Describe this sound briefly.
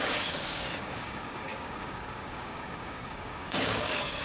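Desktop computer DVD drive: sharp clicks and the tray mechanism whirring as it ejects and closes, several times, over a steady hum.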